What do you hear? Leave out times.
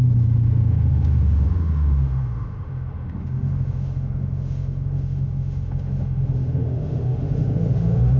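Dodge Challenger R/T's 5.7-litre HEMI V8, heard inside the cabin.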